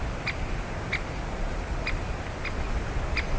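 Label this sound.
woodpecker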